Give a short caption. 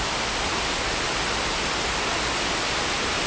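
Rushing water of the Cheonggyecheon stream, a steady hiss of falling and running water that grows gradually louder.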